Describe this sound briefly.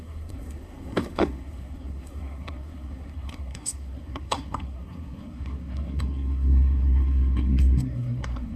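Ratchet wrench and socket extension clicking and clinking in irregular bursts, metal on metal.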